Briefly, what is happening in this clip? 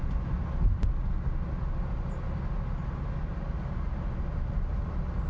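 Steady low rumble of engine and tyres heard from inside a moving car.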